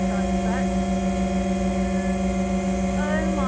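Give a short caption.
A large engine running at a steady speed with a deep, even hum.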